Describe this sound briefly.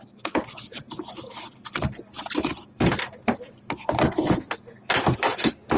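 Trading cards and their packaging being handled.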